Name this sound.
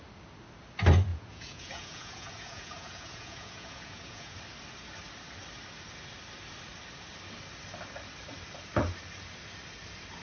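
water tap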